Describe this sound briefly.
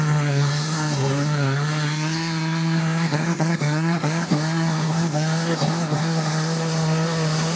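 Competition pulling tractor's engine running hard under load.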